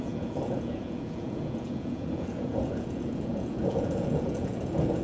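Steady low rumble inside the carriage of a London Underground S7 stock train on the Hammersmith & City line, the running noise of the train on the track.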